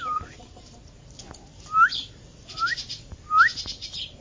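Pet Indian ringneck parakeet calling: five short upward-sweeping chirps, spaced unevenly about a second apart.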